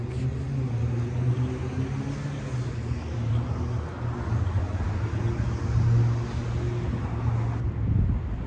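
A motor vehicle running close by on a city street: a steady low engine hum with a rushing noise over it.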